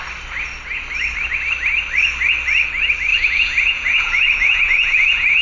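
Black-breasted puffbird singing: a long, even series of whistled notes, about four a second, each note curving up and then down, the series growing steadily louder.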